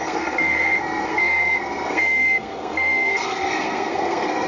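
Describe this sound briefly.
Reversing beeper of a remote-controlled model truck.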